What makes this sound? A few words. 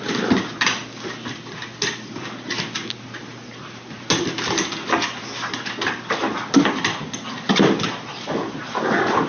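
dog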